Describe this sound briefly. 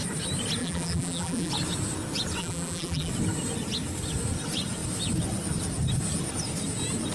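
Open-field ambience: a steady high-pitched drone with many short high chirps.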